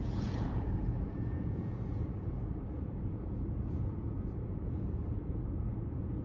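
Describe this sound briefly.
Steady road and engine noise heard inside a moving car's cabin.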